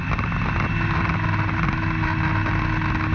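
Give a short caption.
Open-wheel race car engine running hard on track, picked up by an onboard camera, its pitch stepping with gear changes and throttle.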